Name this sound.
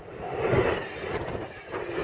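train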